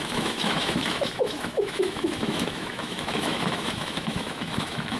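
Polystyrene packing peanuts rustling and clicking as ferrets burrow and scramble through a plastic tub full of them. A cluster of short squeaks comes about one to two seconds in.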